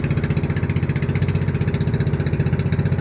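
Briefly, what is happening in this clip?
Engine of a motorized outrigger boat running steadily at a constant speed.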